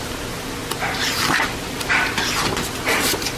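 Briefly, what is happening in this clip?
Sheets of patterned paper being leafed through by hand.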